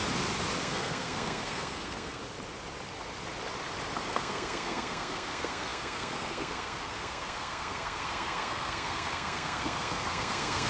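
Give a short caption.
Waves crashing on a rocky beach.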